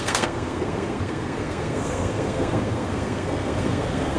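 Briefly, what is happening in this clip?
Steady rumble of a train running past.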